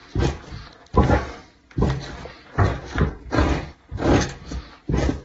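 Two-handled fleshing knife scraping fat and flesh off a beaver hide stretched over a wooden fleshing beam. It makes repeated downward strokes, a little under one a second.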